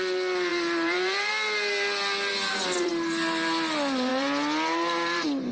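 Sport bike engine held at high revs during a stationary rear-tyre burnout. The pitch stays high and dips slightly twice, then falls sharply near the end as the throttle is eased and picks up again.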